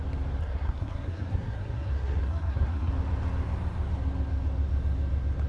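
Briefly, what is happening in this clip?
Steady low rumble of vehicle engines on a town street, with a faint engine hum coming and going.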